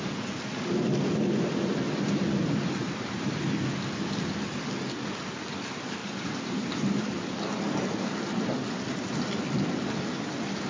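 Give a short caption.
Rolling thunder over steady rain.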